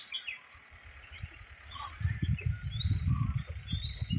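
Birds chirping in short, high calls. From about two seconds in, a louder, irregular low rumble sets in under them.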